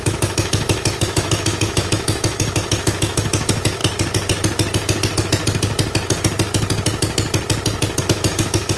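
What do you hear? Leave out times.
Homemade single-cylinder engine running steadily, with an even, rapid firing beat that holds the same speed throughout.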